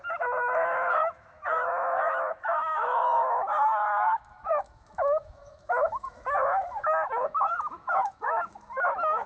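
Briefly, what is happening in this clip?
Several young hounds baying together, their voices overlapping in a continuous chorus.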